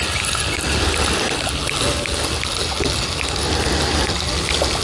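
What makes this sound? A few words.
fishing reel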